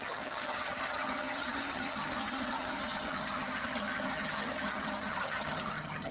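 Tap water pouring steadily into an aluminium pressure cooker, splashing onto toor dal as the pot fills to rinse the dal. The flow stops near the end.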